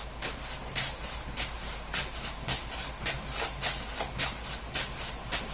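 Tarot cards being shuffled by hand: a run of quick, irregular card flicks and slaps, several a second, over a low steady hum.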